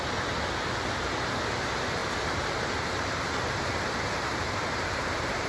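Water pouring over a concrete dam spillway into the river below: a steady rush of falling water.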